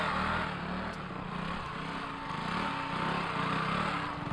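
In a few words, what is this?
motorcycle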